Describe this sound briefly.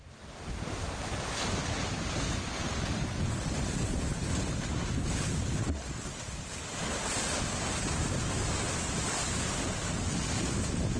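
Wind buffeting the microphone on the deck of a sailing yacht under way, with the sea rushing past the hull.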